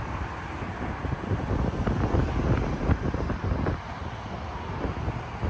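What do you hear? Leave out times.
Wind buffeting the microphone in uneven gusts over the steady noise of road traffic.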